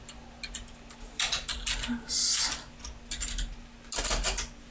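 Typing on a computer keyboard in two quick runs of key clicks, with a short hiss between them.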